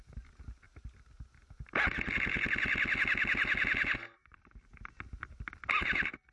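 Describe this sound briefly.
Airsoft rifle firing on full auto in long sustained bursts, a rapid even stream of shots. There are four main bursts.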